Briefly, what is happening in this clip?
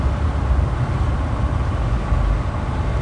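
Road noise inside a moving car: a steady low rumble of tyres and engine while driving.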